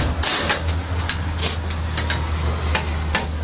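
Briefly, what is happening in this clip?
Steel pry bar levering and striking at the lock of an Xpanda steel expanding security gate.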